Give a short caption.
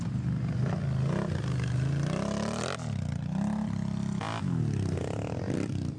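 Sport quad (ATV) engines revving up and down as the quads ride across dirt.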